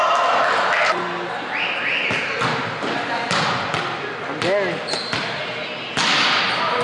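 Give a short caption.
Volleyball play in a reverberant gymnasium: repeated sharp hits and bounces of the ball, with players' voices calling out and chattering throughout.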